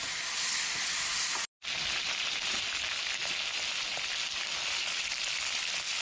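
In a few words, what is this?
frying meat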